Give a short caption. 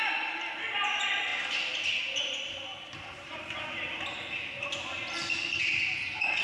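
Basketball being dribbled on a hardwood gym floor during live play, with players calling out to each other, all echoing in a large gym.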